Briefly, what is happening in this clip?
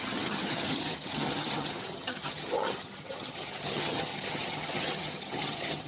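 Packaging being unwrapped by hand from a blender's motor base: an irregular crinkling rustle with many small clicks and taps.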